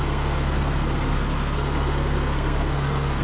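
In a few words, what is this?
fire truck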